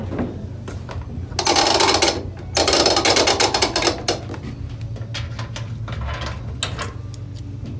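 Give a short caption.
Scattered clicks, knocks and rattles of a sheet-metal coin-op timer box being handled on the wall and power plugs being pushed into it.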